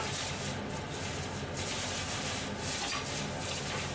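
Dry rustling and rubbing in irregular bursts as an onion is handled and its papery skin rubbed and peeled off by hand, over a steady low hum.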